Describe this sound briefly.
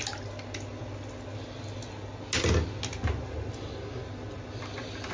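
Plastic vacuum cyclone parts being handled in a bucket of soapy bleach water.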